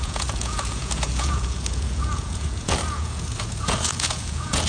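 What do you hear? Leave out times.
Wood fire crackling under a wire grill, with scattered sharp clicks and pops. Crows caw faintly in several short series of repeated calls.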